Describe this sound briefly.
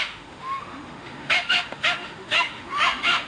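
Plummer terrier barking in short, sharp yaps.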